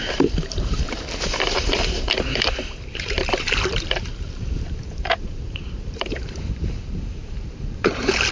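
Water splashing and sloshing at a boat's side as a flathead catfish is released by hand, over a steady low rumble with scattered knocks.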